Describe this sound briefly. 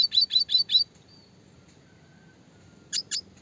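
Red siskin singing: scattered short, high chirps and calls broken by fast rolling trills.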